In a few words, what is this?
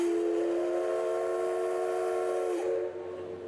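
steam whistle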